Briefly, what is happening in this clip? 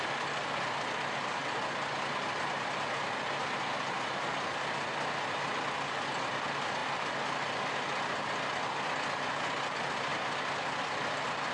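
DMF15HSA-DI diesel engine of a stationary KiHa 40-series railcar idling steadily.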